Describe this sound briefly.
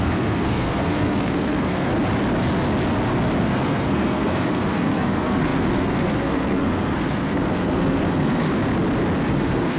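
Double-stack container cars of a freight train rolling past at close range: a steady, loud rumble of steel wheels on the rails.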